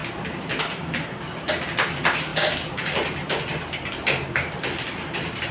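Typing on a computer keyboard: uneven keystroke clicks, a few each second, over a low steady hum.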